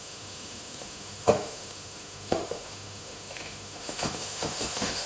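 Chopped garlic and dried red chillies sizzling in hot oil in a kadai, being fried until the garlic loses its rawness. A metal spatula clinks sharply against the pan twice, then the stirring and scraping pick up about three and a half seconds in and the sizzle grows louder.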